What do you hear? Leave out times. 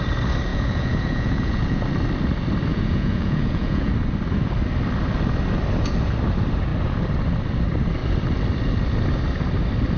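Adventure motorcycle under way: the engine running, with wind rushing over the camera microphone and a faint whine that comes and goes.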